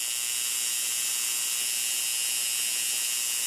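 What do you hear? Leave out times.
Homemade high-voltage plasma spark plug arcing continuously with air blown through it: a loud, steady, high-pitched electrical buzz and hiss.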